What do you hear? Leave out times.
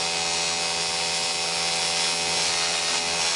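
AC TIG welding arc on aluminum: a loud, steady electrical buzz with hiss.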